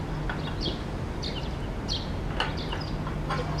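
Small birds chirping faintly, short high chirps every half second or so, over a faint low steady hum.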